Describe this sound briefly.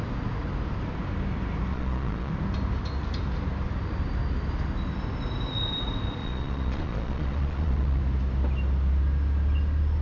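Steady city street traffic.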